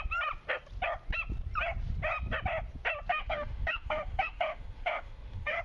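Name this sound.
dog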